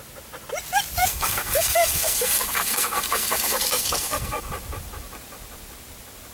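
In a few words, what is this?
dog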